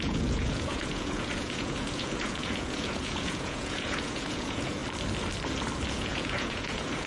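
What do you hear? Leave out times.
Heavy rain falling steadily, a dense patter of drops.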